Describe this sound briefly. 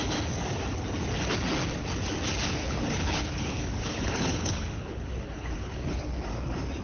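New York City subway train running on elevated track, heard from inside the car: a steady rumble of wheels on rail with scattered clicks over rail joints.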